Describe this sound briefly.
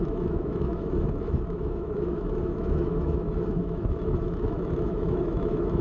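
Steady rush of wind over a camera mounted on a racing track bicycle, with the whir of the tyres and chain on the concrete track.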